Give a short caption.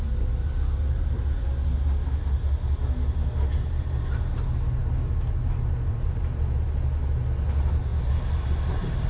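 Pragoimex T3R.EV tram running along the track, heard from inside the cab: a steady low rumble with scattered clicks from the wheels and rails. A thin high whine comes and goes.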